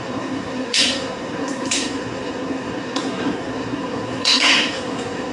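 Crab shell being snapped and picked apart by hand, giving several sharp cracks and clicks. The loudest come about a second in and as a quick cluster at about four and a half seconds.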